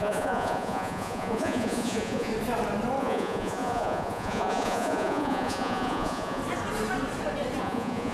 Rue Gabriel Péri, Saint-Denis, France - Galerie Marchande Rosalie
This recording is one of a series of recording mapping the changing soundscape of Saint-Denis (Recorded with the internal microphones of a Tascam DR-40).
27 May 2019